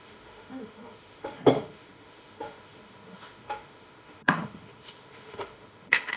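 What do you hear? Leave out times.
Kitchen utensils knocking and clicking against a stainless steel mixing bowl: measuring cups and spoons handled and tapped while dry ingredients are measured in. About a dozen irregular knocks.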